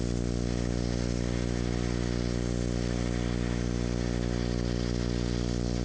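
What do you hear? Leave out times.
E6010 stick-welding arc burning with a steady hiss as the rod is run along a steel plate, over a loud, steady low electrical hum.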